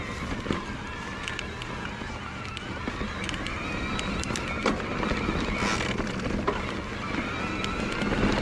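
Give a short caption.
Bosch Performance Line CX mid-drive motor of an e-mountain bike whining under load on a climb, its pitch wavering up and down with the pedalling. Tyre noise on the dirt trail and scattered sharp clicks and knocks from the bike on rough ground run underneath.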